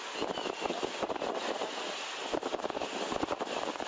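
Wind buffeting the microphone on a moving ferry's open deck, crackling irregularly over the steady rush of the boat's engine and wake.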